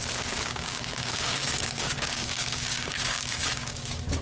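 Packaging crinkling and rustling as a parcel is unwrapped by hand. A dense run of small crackles starts sharply and thins out near the end.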